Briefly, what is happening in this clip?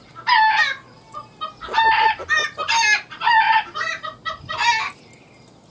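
Chickens calling.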